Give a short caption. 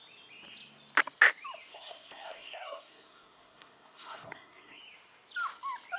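Bernese mountain dog puppies yipping: quick runs of short, high rising-and-falling yelps in three bouts.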